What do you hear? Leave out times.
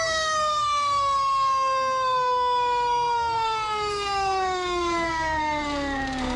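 Pierce fire engine's siren sounding.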